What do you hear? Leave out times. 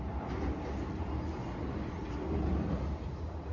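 MTR Kwun Tong Line M-Train running between stations, heard from inside the passenger car: a steady rumble of wheels on rail.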